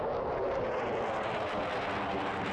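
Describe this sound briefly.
Jet noise from a Mitsubishi F-2B fighter's single F110 turbofan, loud and continuous as the jet turns overhead.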